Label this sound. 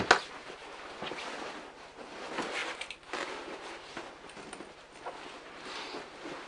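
clothing rustle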